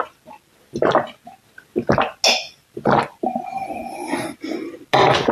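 A person gulping and swallowing water from a cup, faint, about one swallow a second. Louder rustling and knocks follow near the end.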